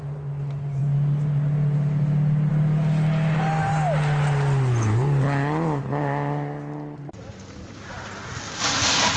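Peugeot 306 S16 rally car's four-cylinder engine at high revs, the pitch dropping sharply as it brakes into a bend, with quick rises on the downshifts before pulling away. The sound then cuts abruptly, and a loud rush of noise comes near the end.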